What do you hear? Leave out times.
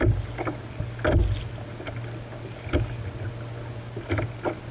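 Irregular knocks and slaps of choppy water against a plastic sit-on-top kayak's hull while an angler fights a fish on rod and reel, a few of them much louder than the rest, over a steady low hum.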